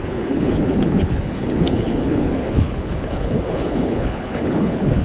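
Strong wind buffeting the microphone in gusts, with surf washing behind it, and a few faint clicks.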